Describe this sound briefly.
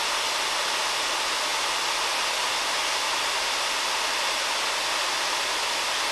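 Automated rug washing machine spraying water over a rug.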